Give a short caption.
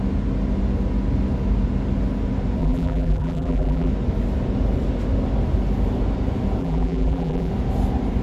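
Doha Metro electric train running at speed, heard from inside the front car.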